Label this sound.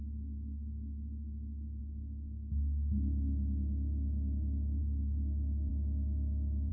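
gong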